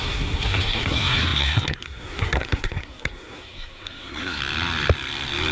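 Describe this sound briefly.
Motocross bike engine at race speed, revving up and falling back again and again through the gears, with sharp knocks now and then.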